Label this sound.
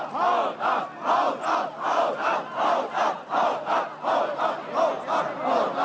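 crowd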